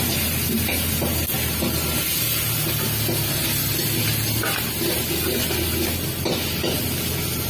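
Steel spoon clinking and scraping against a kadai and a stainless steel plate while pieces of fish curry are served out: a scatter of light clicks over a faint steady hiss.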